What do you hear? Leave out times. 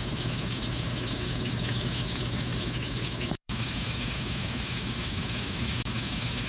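Whole long-tailed tuna frying in oil in a wok: a steady hiss of sizzling oil.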